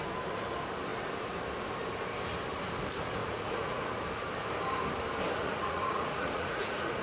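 R68 subway car running through a tunnel, heard from inside the car: a steady rumble of wheels on rail, with a faint whine that rises slightly near the end.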